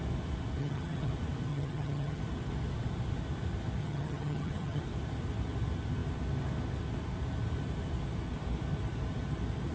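Market-Frankford Line M-4 subway train standing at the platform, its onboard equipment giving a steady low hum with a faint whine above it.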